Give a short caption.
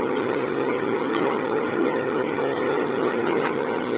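Truck-mounted borewell drilling rig running steadily as it drills, with a few sharp knocks.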